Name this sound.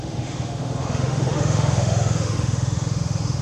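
vehicle engine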